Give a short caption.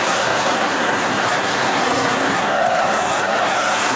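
Ice hockey game sound in a rink: a steady din of players' and spectators' voices calling out indistinctly.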